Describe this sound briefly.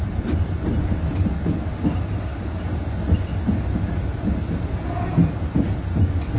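Passenger train heard from inside the coach while running: a steady low rumble of wheels on the rails, with frequent knocks and rattles and brief high squeaks now and then.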